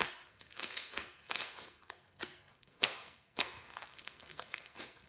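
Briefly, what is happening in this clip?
Hands squeezing and stretching glossy slime loaded with beads and glitter, giving sticky snaps and air-bubble pops.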